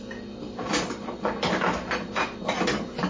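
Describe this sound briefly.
Kitchenware being handled: scattered clinks and knocks of pots, lids and utensils, some in quick clusters.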